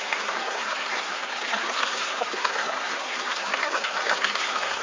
Small river Krokslis ruuning into Rubikiai lake
Utenos apskritis, Lietuva, 1 May